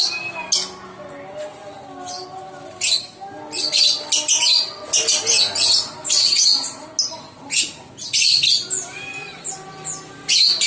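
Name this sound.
lovebird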